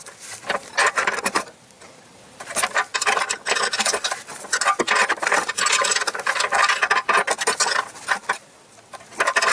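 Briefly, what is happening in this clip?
Ratchet of a torque wrench clicking in runs of strokes with short pauses, tightening the 3/8-inch bolts of a stainless steel exhaust band clamp. The bolts keep turning without building torque past about 40 foot-pounds, which the owner takes for the bolts or the stainless mount stretching.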